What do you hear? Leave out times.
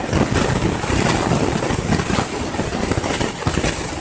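Road traffic passing on a busy multi-lane road: a steady rush of car and tyre noise, with rough, irregular low rumbling throughout.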